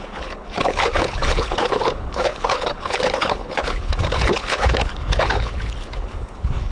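Hand-cranked ice auger drilling into pond ice: the blades crunch and scrape in an irregular series of strokes as the handle is turned.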